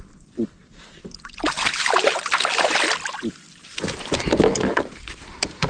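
Water splashing as a hooked gurnard thrashes at the surface beside a kayak, in two bouts of splashing, about one and a half seconds in and again about four and a half seconds in.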